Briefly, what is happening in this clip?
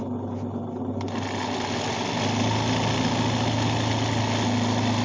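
Sewing machine stitching free-hand embroidery on cloth in a hoop, its motor running steadily with a low hum.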